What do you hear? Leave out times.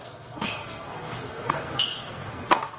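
Tennis ball struck back and forth with rackets in a rally on a hard court, starting with a serve.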